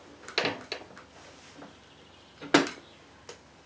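A few short clicks and knocks of metal tools and engine parts being handled on a workbench, the loudest near the end.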